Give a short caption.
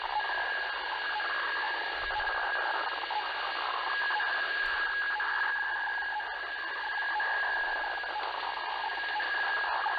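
HF radiofax transmission received on a shortwave SDR: a steady high tone with a dotted lower tone underneath, over radio hiss. This is the fax picture signal, which decodes to lines of Japanese or Korean text.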